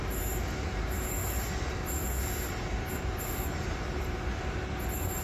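Trenitalia Frecciarossa 1000 (ETR 400) high-speed electric train rolling slowly through a station, a steady low rumble with a faint hum. A very high wheel squeal comes and goes several times.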